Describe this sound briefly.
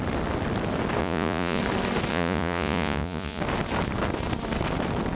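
DJI Phantom 2 quadcopter's propellers and motors running with a steady hum, picked up close by the onboard camera, with wind buffeting the microphone.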